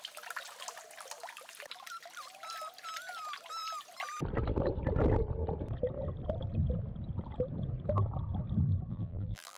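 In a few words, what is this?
water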